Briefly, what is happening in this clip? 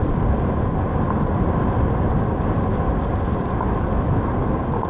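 Wind buffeting the camera microphone over the rumble of mountain bike tyres rolling fast down a dirt trail.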